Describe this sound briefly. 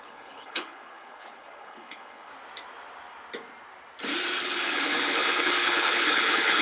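Cordless drill drilling holes in a pickup's tailgate: light clicks of metal hardware being handled.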